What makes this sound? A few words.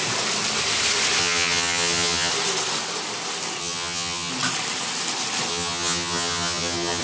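toy train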